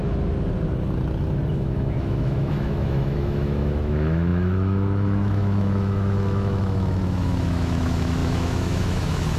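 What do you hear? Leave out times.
Side-by-side UTV engine running under way on a dirt trail.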